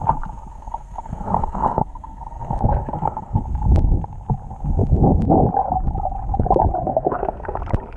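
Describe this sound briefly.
Underwater action-camera sound of a spearfisher swimming.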